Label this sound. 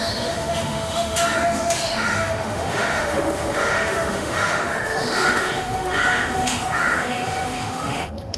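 crow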